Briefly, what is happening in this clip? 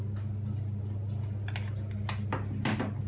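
Scattered plastic clicks and knocks as a power adapter's cable is handled and its plug pushed into the back of a card printer.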